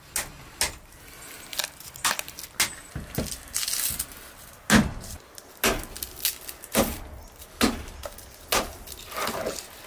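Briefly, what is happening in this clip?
Garlic cloves being peeled and trimmed with a small knife on a wooden cutting board: irregular sharp taps and clicks of the blade and cloves against the board.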